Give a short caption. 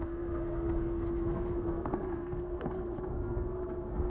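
Wind rumbling on a moving microphone, with a steady unchanging hum and a few faint ticks underneath.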